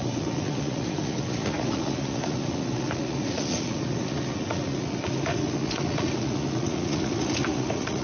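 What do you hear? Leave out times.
Scania truck's diesel engine running steadily as the truck drives over a rough gravel quarry road, heard from inside the cab.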